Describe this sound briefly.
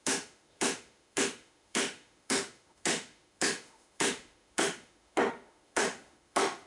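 Hammer driving nails into wooden boards.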